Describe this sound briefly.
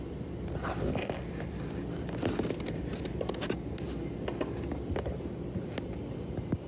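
Phone handling noise: scattered light clicks and scrapes.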